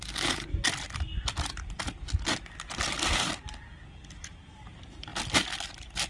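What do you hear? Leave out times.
Clear plastic bags crinkling and rustling as they are handled and opened to unwrap toy tractors, in irregular crackly bursts.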